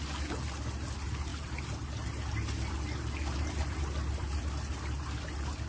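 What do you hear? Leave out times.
Hands washing in a shallow pool: water trickling and splashing, over a steady low rumble.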